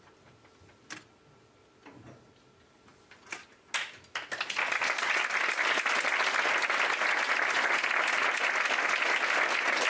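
A quiet room with a few isolated knocks, then an audience breaks into applause about four seconds in and keeps clapping steadily.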